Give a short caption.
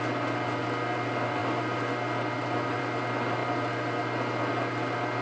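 Kuvings Whole Slow Juicer Elite C7000, a vertical single-auger slow juicer, running steadily: an even, low motor hum with fainter steady higher tones above it.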